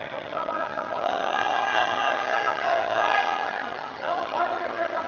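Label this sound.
crowd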